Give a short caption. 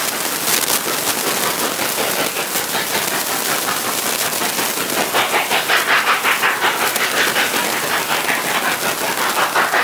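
A double-header of narrow-gauge Baldwin 2-8-2 Mikado steam locomotives chuffing rapidly, their exhaust beats running together into a fast rhythm.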